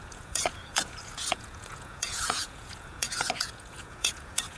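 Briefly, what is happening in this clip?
A metal spoon clicking and scraping against a bowl while stirring sliced squid and fruit in a thick miso sauce.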